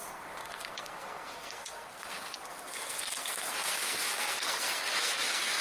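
A couple of sharp clicks from a metal tent pole being fitted, then heavy canvas tent fabric rustling and flapping loudly for the last few seconds as the pole lifts it.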